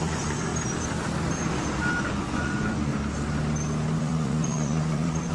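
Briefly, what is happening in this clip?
A large engine running steadily with a low drone.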